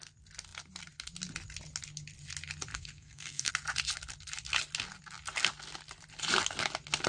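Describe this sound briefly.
Foil wrapper of a Pokémon booster pack being torn open and crinkled. There are a couple of soft clicks.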